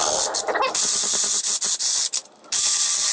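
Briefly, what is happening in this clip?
Impact wrench running down the rocker-arm bolts on an LS V8's cylinder head: a hissing, rattling run of fine clicks in short stretches.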